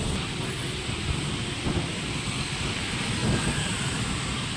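Road traffic noise in slow, heavy city traffic: vehicle engines and tyre noise over a steady, heavy low rumble.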